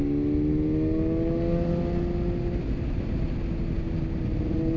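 BMW S1000RR's inline-four engine pulling under throttle, its pitch rising smoothly for the first two to three seconds and then holding steady, with wind and road rush underneath.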